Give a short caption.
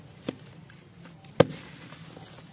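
Blocks of dried red dirt being crushed and broken apart by hand in a basin of muddy water.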